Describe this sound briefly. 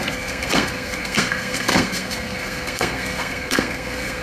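A deck of tarot cards being shuffled by hand.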